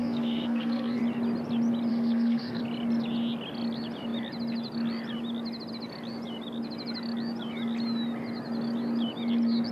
Orford Ness National Trust nature reserve, Suffolk. - Bomb-Ballistics building
Skylark recorded through steel railings resonating in the wind recorded with Sound Devices702/MKH50.